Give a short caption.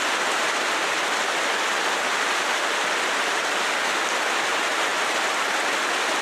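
Mountain creek rushing over rocks: a steady, unbroken rush of water.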